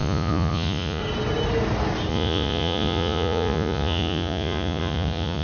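Street ambience: a steady din of passing traffic, with vehicle horns sounding about two seconds in and again later.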